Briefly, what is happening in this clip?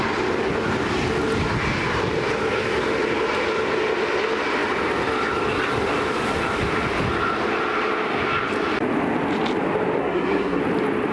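Jet engines of an Airbus A320neo-family airliner (CFM LEAP-1A turbofans) running at low taxi power as the aircraft rolls along the runway. A steady roar with a held whine on top.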